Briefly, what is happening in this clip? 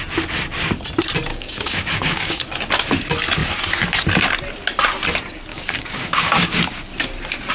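Metal bangle bracelets jangling on a wrist, mixed with a spatula scraping and knocking inside a plastic bucket, in quick irregular strokes.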